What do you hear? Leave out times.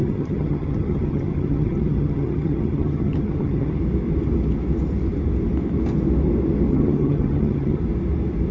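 Cabin noise of a Boeing 737-800 taxiing, heard from inside the cabin: a steady low rumble from its CFM56-7B engines at taxi power and its wheels rolling on the taxiway.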